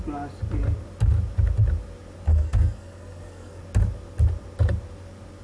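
Computer keyboard being typed on: short, irregular runs of keystrokes with brief pauses between them.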